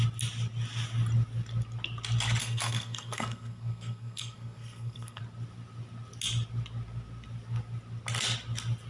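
A person chewing food quietly, with scattered small clicks and crackles, the sharpest about six and eight seconds in, over a low steady hum.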